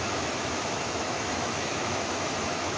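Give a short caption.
Steady rain falling: an even, unbroken hiss, with no single drops or thunder standing out.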